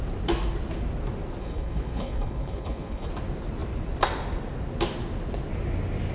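A few scattered sharp clicks and ticks, the loudest just before four and a half seconds in, over a steady low rumble.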